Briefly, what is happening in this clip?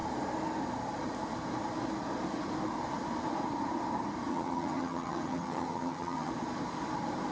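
Porto Metro light-rail vehicle running along the track at speed, heard from the front cab: a steady rolling rumble of wheels on rail with a steady hum over it.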